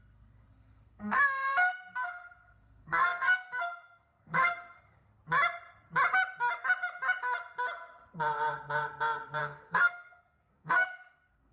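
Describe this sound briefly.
Acrylic goose call blown by hand, giving goose honks.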